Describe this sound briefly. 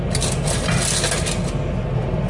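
A slotted spatula scraping and clinking against a baking dish and a plate as roasted sweet potato is served out.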